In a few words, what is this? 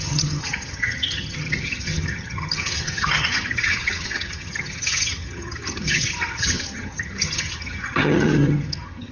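tap water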